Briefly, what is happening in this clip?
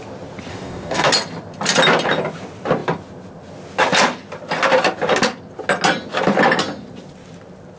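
Old tools and scrap metal clattering and knocking in a plastic bucket as they are rummaged through and an old rusty axe with a wooden handle is pulled out.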